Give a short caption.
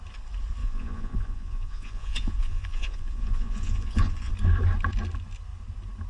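Footsteps and rustling undergrowth as a player moves through woodland, over a steady low rumble on the body-worn camera's microphone.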